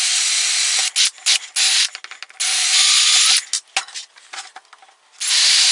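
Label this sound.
impact driver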